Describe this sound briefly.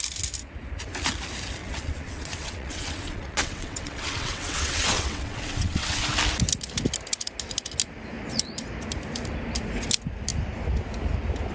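Nylon tent fabric and stuff sacks rustling and scraping while a tent is unpacked.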